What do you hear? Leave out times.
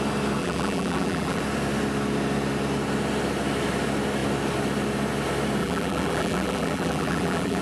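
Cessna 172 Skyhawk II's piston engine and propeller droning steadily in flight, heard inside the cabin. A constant pitched hum sits over a wide rush of air noise.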